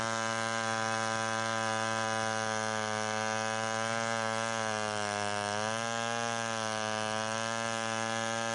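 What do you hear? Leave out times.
Stihl 070 two-stroke chainsaw running at full throttle, ripping lengthwise through a coconut palm trunk.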